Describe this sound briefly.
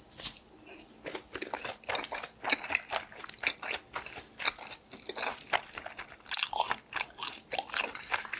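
A person chewing a mouthful of food close to the microphone.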